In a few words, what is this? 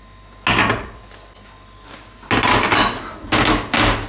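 burner caps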